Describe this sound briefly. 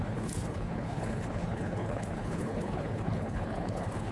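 Steady low rumbling hum of kitchen ventilation, with a few faint clicks of metal tongs and a knife on the plate.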